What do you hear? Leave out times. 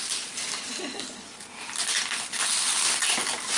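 Tissue paper crinkling and rustling in short bursts as it is pulled and crumpled out of a paper gift bag.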